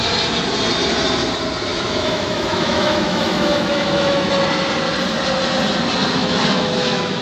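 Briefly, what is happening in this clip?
Boeing 777-300ER's two GE90-115B turbofans on landing approach, passing low overhead.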